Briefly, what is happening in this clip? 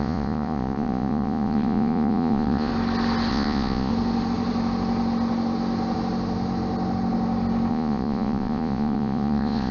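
A sailing yacht's auxiliary engine running steadily at constant speed, a low even drone, with faint wind and water noise.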